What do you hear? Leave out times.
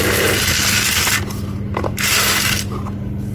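Leafy stems of ponnaganni keerai (dwarf copperleaf) rustling and crunching as hands handle them close to the microphone.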